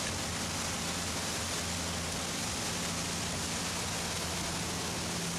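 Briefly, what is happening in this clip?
A fishing boat's engine running steadily, a constant low hum, over a steady rush of wind and water.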